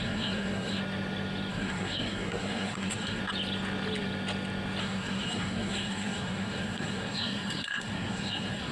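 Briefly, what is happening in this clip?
Steady low electrical-mechanical hum of a passenger train standing at a station, with birds chirping in short calls throughout.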